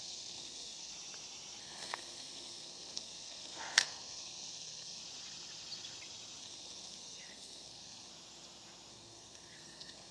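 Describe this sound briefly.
Steady chorus of insects, heard as an even high hiss.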